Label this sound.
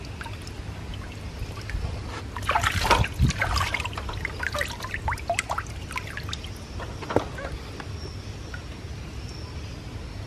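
dripping water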